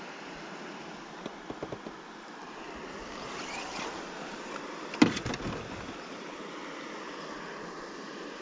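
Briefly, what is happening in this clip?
Small waves lapping, with wind noise on the microphone.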